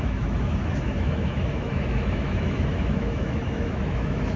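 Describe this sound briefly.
Steady low rumble of a moving passenger train heard from inside the carriage.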